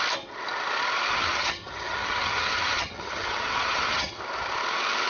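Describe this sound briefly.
Chicago Electric electric impact wrench hammering on a truck wheel's lug nuts to loosen them.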